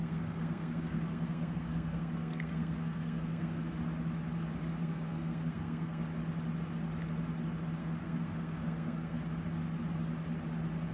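A steady low machine hum, unchanging, with a few faint small clicks.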